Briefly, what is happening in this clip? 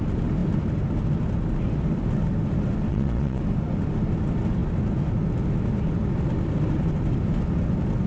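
Steady low rumble of a car driving at road speed, heard from inside the cabin: tyre and engine noise.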